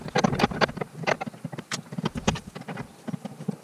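Hand tools and metal parts clicking and tapping irregularly as a shoulder bolt is fitted into a metal bracket.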